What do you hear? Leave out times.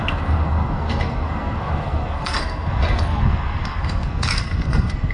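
Steady low diesel rumble of a Peterbilt 389 semi truck, with a scatter of sharp metallic clinks and rattles over it.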